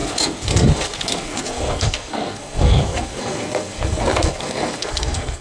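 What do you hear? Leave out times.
Climbing gear and clothing scraping and clinking against rock as a caver squeezes down a narrow mine shaft: irregular knocks and clicks of metal hardware over rustling, with a person's breathing.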